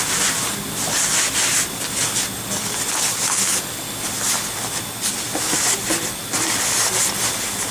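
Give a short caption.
Doll's jacket fabric rustling and rubbing in short, irregular bursts as the jacket is handled and worked onto the doll, with a few faint clicks.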